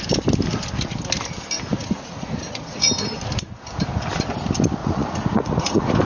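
Metal climbing hardware clinking and clicking as carabiners and a rappel device are clipped onto a harness, with a brief metallic ring about two and a half seconds in.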